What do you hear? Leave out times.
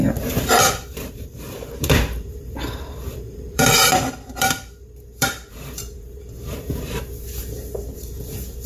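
A metal springform pan and a ceramic plate knocking and clinking against each other and the glass-top stove while a hot quiche is flipped out of the pan onto the plate. There are several separate knocks.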